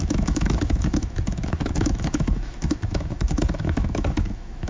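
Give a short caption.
Continuous typing on a computer keyboard.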